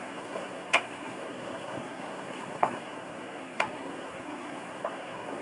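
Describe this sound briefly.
Stir-frying in a wok on a gas hob: a steady sizzle with irregular sharp knocks and scrapes of the wooden spatula against the wok as the vegetables and squid are tossed.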